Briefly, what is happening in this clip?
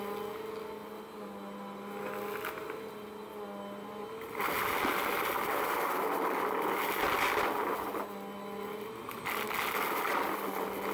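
Bissell Compact upright vacuum cleaner running on carpet with a steady motor hum, sucking up a pile of lint and crunchy debris.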